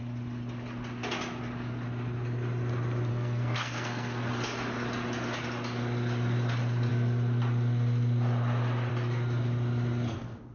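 Electric garage door opener running while the door rolls up: a steady low hum that stops suddenly about ten seconds in. It is followed by a few clicks and knocks of a car door being unlatched and opened, with two short high beeps.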